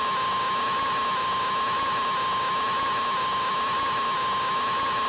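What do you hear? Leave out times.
A man's scream stretched into one unbroken wail that never changes, a steady high pitch over a hissing, noisy wash.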